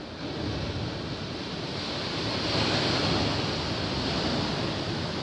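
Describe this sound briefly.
Heavy storm surf breaking against a rocky seawall.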